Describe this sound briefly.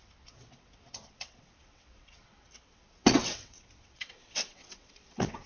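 Irregular light clicks, taps and rattles of small parts and tools being handled during hand work, with a few louder rustling knocks scattered through.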